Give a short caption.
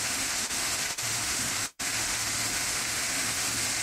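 Breaded chicken pieces sizzling in hot oil in a frying pan: a steady, even hiss, cut by a few brief dropouts in the audio.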